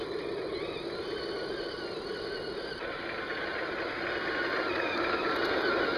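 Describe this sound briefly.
1/16-scale M1A1 Abrams remote-control toy tank driving, with the whine of its electric drive motors and gearboxes. The sound stops and restarts abruptly several times at edit cuts.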